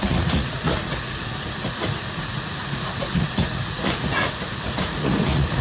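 Hot cooking water being poured off a pot into a kitchen sink: a steady hiss of running water and steam, with repeated knocks and clinks of the pot and utensils.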